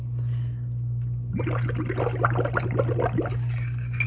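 Soapy water and dish-soap foam being scooped with a spoon and worked onto wet resin: about two seconds of wet, crackling squishing in the middle, over a steady low hum.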